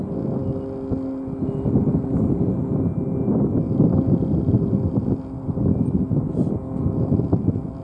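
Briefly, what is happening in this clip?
Radio-controlled model airplane's motor and propeller running as it taxis and takes off, under heavy wind buffeting on the microphone.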